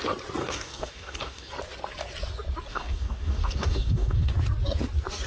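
Chickens clucking in short, scattered calls, with a low rumble building from about halfway through.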